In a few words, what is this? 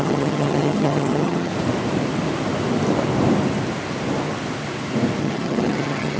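thunder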